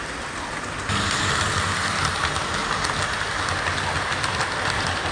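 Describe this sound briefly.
Bachmann 00 gauge model of an L&YR Class 5 2-4-2 tank engine hauling coaches along model track. It makes a steady, quiet rolling hiss with many small clicks of the wheels over rail joints.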